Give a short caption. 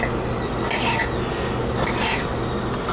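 Kitchen knife dicing a tomato on a cutting board: a handful of short, irregular taps and slicing clicks as the blade meets the board. The knife is dull.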